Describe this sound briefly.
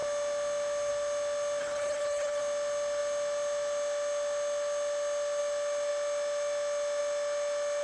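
Comil carcass press standing powered but not moving, giving a steady high-pitched whine with overtones that does not change.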